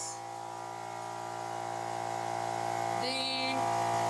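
Air compressor's electric motor running, a steady hum that grows gradually louder.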